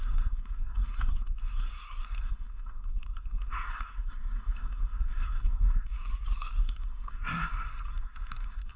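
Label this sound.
kayak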